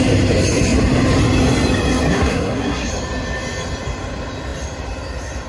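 Norfolk Southern intermodal freight train's double-stack well cars rolling past, steel wheels running on the rails. The sound fades from about halfway through as the end of the train passes and moves away.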